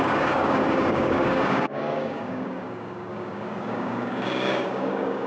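BMW engine and loud aftermarket exhaust under way, heard from inside the cabin. About one and a half seconds in it cuts to a quieter, steady engine hum of a car some way off. A brief high tone comes about four and a half seconds in.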